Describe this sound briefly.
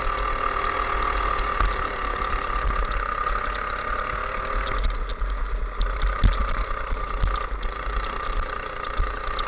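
Go-kart engine running on track, heard from on board the kart, its pitch rising and falling as the driver accelerates and lifts through the corners, over a heavy low rumble.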